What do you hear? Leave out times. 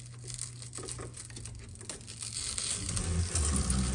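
A knife being pulled through the urethane adhesive bead that holds a windshield in a skid steer's cab frame, cutting in irregular scraping, tearing strokes.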